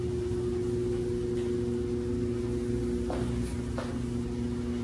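Steady low mechanical hum in a room, with two faint taps a little after three seconds and about four seconds in.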